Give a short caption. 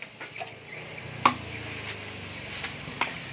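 Occasional light clicks and taps of hand tools against the aluminium crankcase of a partly stripped Honda Tiger motorcycle engine.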